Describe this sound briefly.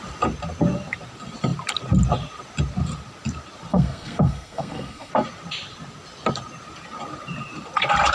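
Water lapping against the hull of a small wooden boat: quiet.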